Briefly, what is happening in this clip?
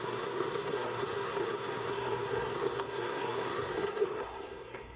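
Electric stand mixer beating molasses and corn syrup into creamed shortening and sugar for gingerbread dough.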